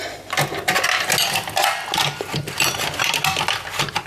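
Rapid, irregular clicks and knocks of a plasma TV's power supply board and metal parts being handled and fitted into the set's chassis.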